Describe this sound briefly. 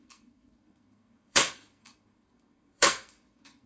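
Blowback CO2 air pistol firing steel BBs.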